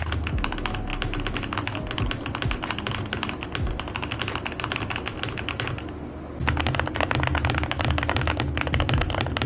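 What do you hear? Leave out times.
Fantech Maxfit81 mechanical keyboard with lubed Moondrop Lunar Light linear switches and poron plate foam, typed on fast: a dense run of key clacks with a few brief pauses.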